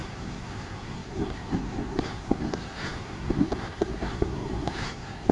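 A pencil writing numbers on lined notebook paper: short strokes that scratch and tap against the pad, coming in quick, irregular runs.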